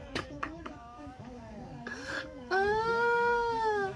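A man laughing hard: a few short, sharp bursts in the first second, then a long, high-pitched wailing laugh held for over a second near the end.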